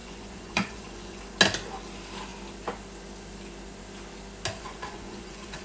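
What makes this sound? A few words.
kitchen utensils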